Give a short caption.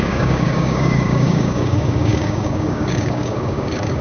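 Road traffic on a busy town street, heard from a moving bicycle, with a steady low rumble.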